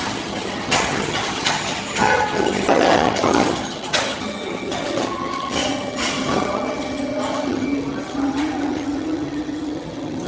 Erlangen, Deutschland - waiting for the doctor
office and X-ray sounds, slamming of doors, voices